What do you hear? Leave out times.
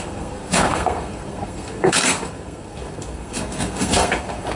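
Box cutter blade cutting through packaging tape and cardboard.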